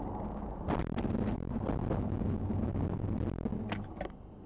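Car engine and road noise heard from inside a moving car's cabin: a steady low drone with a hum. A few sharp clicks cut through it, about a second in and again near four seconds, and the drone eases off near the end.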